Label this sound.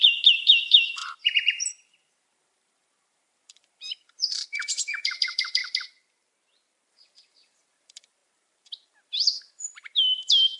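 songbird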